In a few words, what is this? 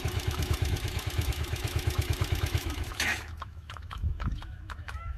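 motorcycle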